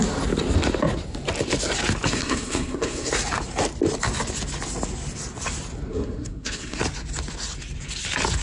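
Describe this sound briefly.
Paper and cardboard being handled: a folded printed manual rustling and crinkling as it is taken from the box and unfolded, with a few sharp taps and knocks.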